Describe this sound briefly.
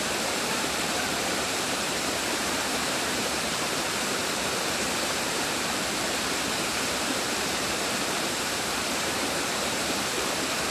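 Rushing water of a boulder-strewn stream tumbling over rocks below a waterfall: a steady, even rush with no change.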